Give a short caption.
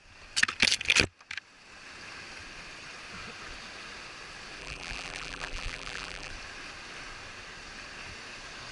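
Whitewater rushing and churning around a kayak running a rapid, heard close up from a camera on the boat or paddler.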